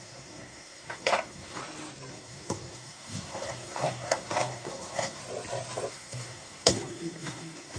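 Metal spatula scraping and clacking against an iron wok while stirring mushrooms frying in oil over a wood fire, with a faint sizzle underneath. There are sharp clacks about a second in and again about six and a half seconds in, and a run of quick scraping strokes in between.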